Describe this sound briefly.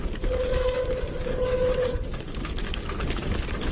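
Four-wheeled all-terrain wheelchair rolling fast downhill over a rocky dirt track, its wheels and frame rattling over the stones with a heavy rumble.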